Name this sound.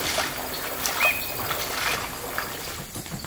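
bird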